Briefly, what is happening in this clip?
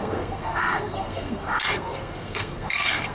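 Domestic chickens clucking again and again with short, arching calls. A few sharp clicks and clinks cut in among them.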